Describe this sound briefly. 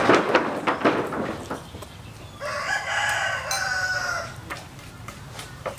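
Rooster crowing.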